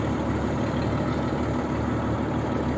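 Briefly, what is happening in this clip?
Heavy diesel engine of a Volvo L180 wheel loader running steadily under load as it carries a bucket of stone.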